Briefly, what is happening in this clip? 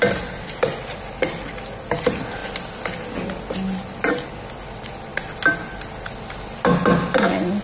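Shrimp and aromatics sizzling in a metal pot while being stirred with a wooden spatula, which knocks against the pot.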